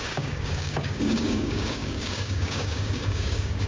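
Kitchen paper towel crinkling and rustling in a run of short crackles as raw chicken pieces are pressed and patted dry with it on a wooden chopping board.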